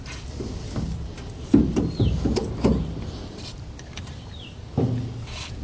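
A few metal clunks and knocks from an old Massey Ferguson tractor's hydraulic control levers being worked and let spring back toward neutral, with a few short hisses. A bird chirps twice in the background.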